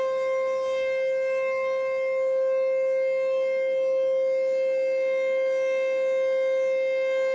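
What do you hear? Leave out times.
American Signal T-128 rotating electromechanical siren sounding a steady full-alert tone, its loudness swelling and dipping slightly as the head turns.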